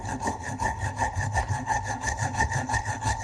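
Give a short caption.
Hacksaw cutting through a metal bolt: a steady run of even back-and-forth strokes of the blade rasping through the metal.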